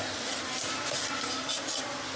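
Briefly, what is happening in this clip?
Kitchen knife cutting through a bunch of chive flower stems onto a stainless steel cutting board. Scattered sharp cuts and knocks.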